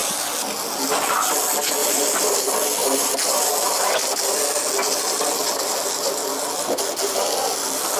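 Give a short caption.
Pressure washer spraying water onto freshly sawn poplar slabs: a steady hissing spray that rises and falls as the wand sweeps across the wood.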